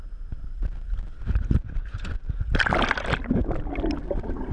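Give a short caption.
Wind buffeting a handheld action camera's microphone over the sea.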